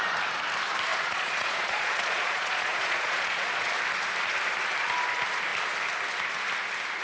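Studio audience applauding: steady clapping from many hands that eases off slightly near the end.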